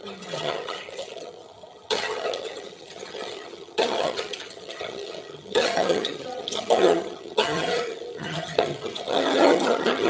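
Marinated mutton tipped from a steel bowl into a large metal pot of wet masala, then a big ladle stirring and scraping through it, with clinks of metal on metal. The sound comes in several separate bouts that each start abruptly.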